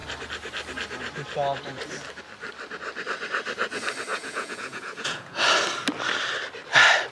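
A dog panting rapidly close to the microphone, about six quick breaths a second, giving way near the end to a few longer breathy rushes.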